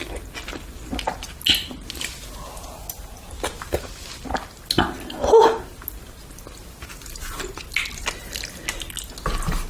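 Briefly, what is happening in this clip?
A person chewing and eating spicy noodle soup close to the microphone, with scattered sharp clicks.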